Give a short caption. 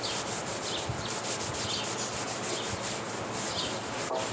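Repeated rubbing strokes of a gloved hand wiping stain along a rough wooden fence board.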